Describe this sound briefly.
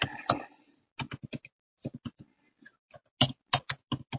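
Typing on a computer keyboard: faint runs of quick key clicks broken by short pauses, as words are typed out.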